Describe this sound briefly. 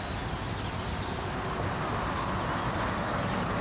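A low engine hum, like a motor vehicle passing some way off, growing slowly louder.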